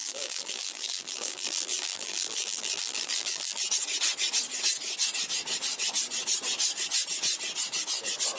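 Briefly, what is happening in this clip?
Tosa-style all-purpose kitchen knife being stroked back and forth on a wet whetstone: rapid, even scraping strokes of steel on stone.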